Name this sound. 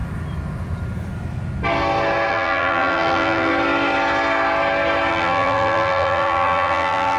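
train horn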